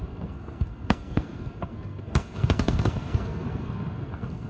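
Fireworks going off across the bay: sharp bangs at irregular intervals, with a quick run of several bangs about halfway through, over a steady low rumble.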